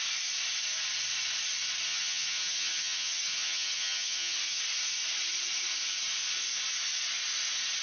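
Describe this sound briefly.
Handheld compressed-air spray gun hissing steadily as it sprays a chrome coating onto a glass goblet.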